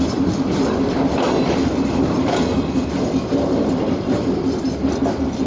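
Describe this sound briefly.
Freight train of open-top gondola wagons rolling past, steady rumble with the wheels clacking over rail joints at uneven intervals. Brief high-pitched wheel squeals come now and then.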